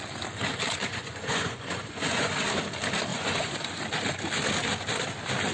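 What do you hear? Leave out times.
Irregular splashes, slaps and rustles of a wet fishing net and flapping fish being handled by hand in shallow pond water.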